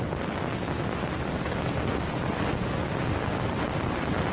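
Steady hiss dense with small crackles and pops, the surface noise of a worn old film soundtrack.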